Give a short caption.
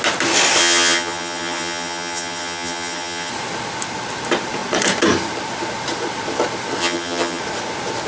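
Plastic case of an HP-55 calculator being handled and fitted together.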